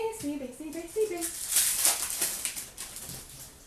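A short murmur of voice, then, about one and a half seconds in, a burst of crinkling and rustling as a hockey card pack's wrapper and the cards inside are handled, dying away before the end.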